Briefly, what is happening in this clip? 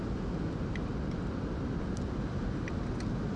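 Steady rushing of a nearby mountain river, with scattered small clicks as a folding camping gas stove and its gas canister are handled.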